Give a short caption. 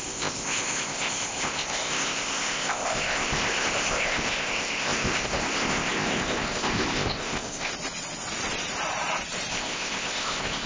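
Pressure washer jet spraying water over a pickup's engine bay.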